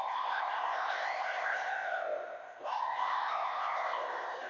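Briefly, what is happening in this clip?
A large group of young people shouting and cheering together on a count of three.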